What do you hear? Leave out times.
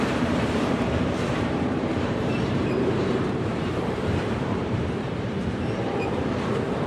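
Double-stack container train of well cars passing close by: steady, loud noise of wheels and cars running on the rails.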